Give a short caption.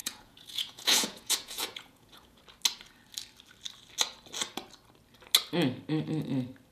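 Close-up wet eating sounds of king crab knuckles in sauce: sucking and slurping the meat out of the shells, chewing and smacking, with pieces of shell crunching and tearing.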